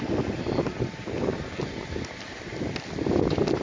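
Wind rumbling on the microphone, with soft, irregular thuds of bare feet running and bouncing on the inflated vinyl membrane of an air dome, growing louder in the last second.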